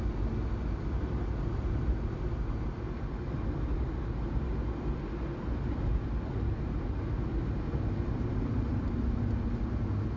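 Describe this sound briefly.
Steady low rumble of tyre and engine noise inside a car's cabin as it drives along a highway.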